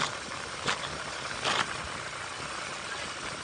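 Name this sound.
vehicle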